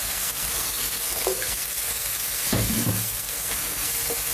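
Tomato and chickpea stew sizzling in a pan as cold water goes into it and it is stirred with a wooden spoon.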